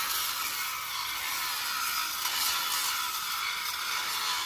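Corded angle grinder with its disc grinding against a steel truck chassis frame rail: a steady, high grinding noise.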